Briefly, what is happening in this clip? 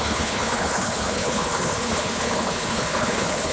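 Diesel farm-tractor and combine-harvester engines running steadily, with the sound changing abruptly several times.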